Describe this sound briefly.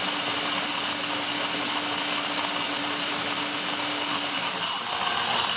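Variable-speed power drill spinning a Hario ceramic burr coffee grinder through a socket on its crank nut, grinding coffee beans: a steady whir of drill motor and burrs.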